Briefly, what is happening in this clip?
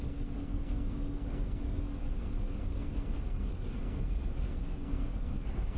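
Loud interior noise of a KSRTC Sarige bus driving on the highway, heard from the front cabin: a steady engine drone with road rumble.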